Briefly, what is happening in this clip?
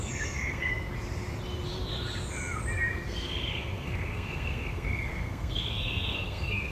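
Small birds chirping and twittering, many short overlapping calls one after another, over a low steady background rumble.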